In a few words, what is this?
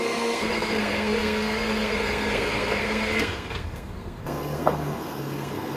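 grinder, frying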